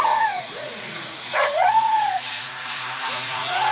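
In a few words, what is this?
dog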